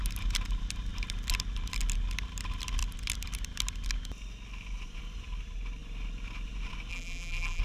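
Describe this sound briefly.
Motorcycle riding: wind rumble on the camera microphone over the running engine.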